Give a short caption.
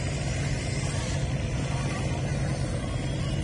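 Boat engine running steadily with a low, even drone.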